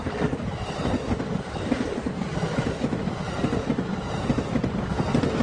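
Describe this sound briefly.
Amtrak passenger train led by three GE P42 diesel locomotives.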